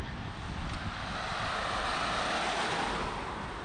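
A motor vehicle passes on the road, its noise swelling to a peak about two and a half seconds in and then fading, over a steady low rumble.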